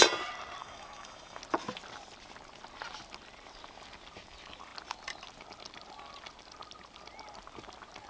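Wooden spoon scooping meat in chile sauce out of a clay pot onto a clay plate: small wet scrapes and soft ticks, with a sharper knock about one and a half seconds in. A short loud call or voice sounds right at the start.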